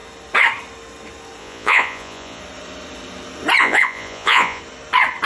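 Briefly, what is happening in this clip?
A Scottish terrier puppy barking at a Roomba robot vacuum he is seeing for the first time: sharp, high yaps, often in quick pairs, about seventeen in all.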